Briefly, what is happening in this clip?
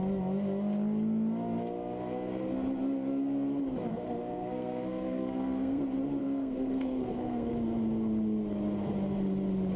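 Rally car engine heard from inside the cabin under hard driving.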